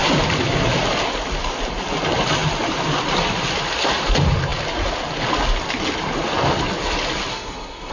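Seawater sloshing and splashing around a swimming man and tiger, with wind buffeting the microphone and a few small clicks.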